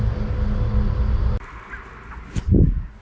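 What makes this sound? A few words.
rumble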